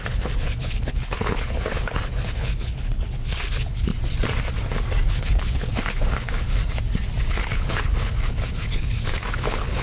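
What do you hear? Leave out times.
Fine dry powder being sifted through a plastic sieve shaken over a plastic basin.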